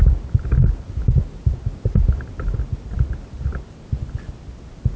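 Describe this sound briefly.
Irregular dull thumps of quick footsteps on the forest floor.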